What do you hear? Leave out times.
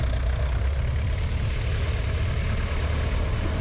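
1969 McCormick 434 tractor's 2.5-litre four-cylinder diesel engine running steadily.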